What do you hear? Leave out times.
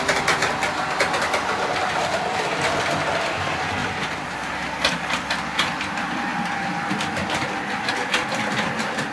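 Model trains running on the layout's track: a steady running noise from the locomotive motors and wheels, with clusters of rapid clicks as the wheels pass over rail joints and pointwork.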